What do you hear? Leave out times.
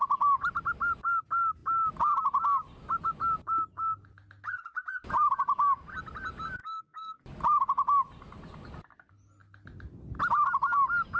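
Female zebra dove (perkutut) calling.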